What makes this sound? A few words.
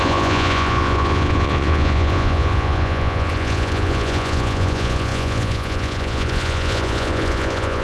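airplane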